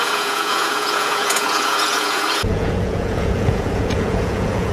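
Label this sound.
machine hum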